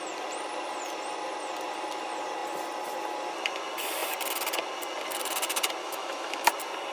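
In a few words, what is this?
cordless drill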